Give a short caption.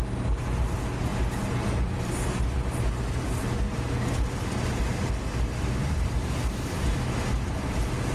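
Car driving at highway speed, heard from inside the cabin: a steady low engine drone under continuous road noise from the tyres.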